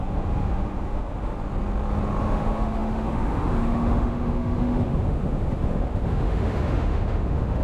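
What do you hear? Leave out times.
BMW G310 GS's single-cylinder engine running as the motorcycle rides along at road speed, with wind rushing over the microphone.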